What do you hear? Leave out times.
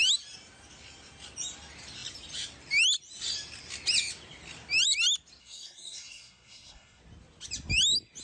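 Lorikeets calling: repeated short, shrill screeches and chirps, some sweeping up in pitch, with the loudest screeches at irregular intervals throughout.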